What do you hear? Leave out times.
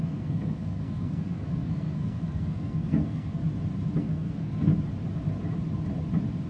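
Distant fireworks display.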